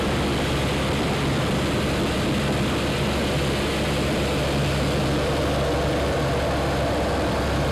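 Single-engine light aircraft's engine and propeller droning steadily, heard loud inside the cockpit in flight.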